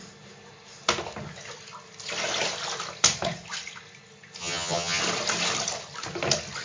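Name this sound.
water splashing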